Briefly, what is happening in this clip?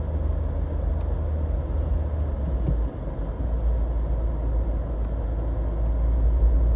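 Car driving through city streets: a steady low rumble of engine and road noise.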